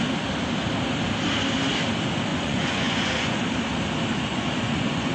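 Steady rushing of flowing canal water, an even noise with a low rumble and no separate events.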